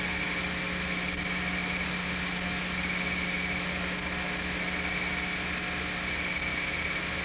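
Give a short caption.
Steady hum and hiss with a fast, even low pulsing underneath and no separate sound events: the background noise of an old camcorder recording.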